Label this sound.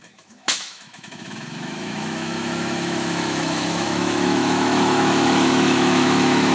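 golf cart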